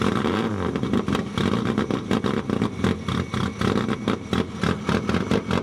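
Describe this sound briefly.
The 1275 cc BMC A-series four-cylinder race engine of an Austin-Healey Bugeye Sprite running loud and rough, its note rising and falling as it is revved.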